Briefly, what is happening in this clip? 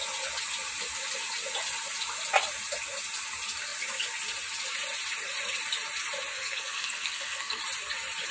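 Coconut milk simmering around tilapia and eggplant in a pot.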